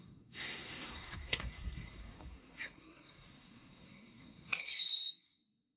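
A lit firework fuse sizzles with a hiss for a couple of seconds. About four seconds in, a whistling firework goes off with a loud, shrill whistle that glides slightly down in pitch, and the sound cuts off abruptly after about a second.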